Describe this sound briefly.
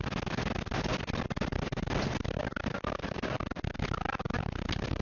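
EF4 tornado wind rushing over an armored tornado intercept vehicle, with a dense, continuous rattle of debris and hail striking its body and windows.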